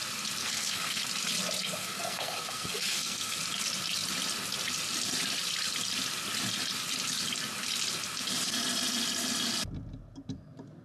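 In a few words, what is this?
kitchen faucet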